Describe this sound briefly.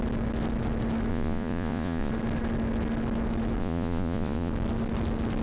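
Bass boat under way at speed: the outboard motor's steady drone, holding one even pitch, under a loud, dense rush of wind and water.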